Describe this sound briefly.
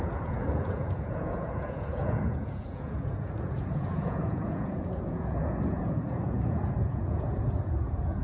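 Steady low outdoor rumble with no clear pitch.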